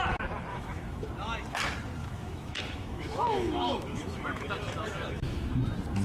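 Open ballfield ambience: two sharp cracks about a second apart, then faint distant voices calling.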